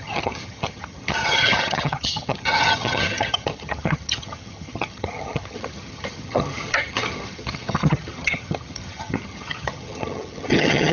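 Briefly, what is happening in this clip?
Close-miked mouth sounds of eating soft dragon fruit in a creamy liquid: wet smacking and clicking, with three long, loud slurps.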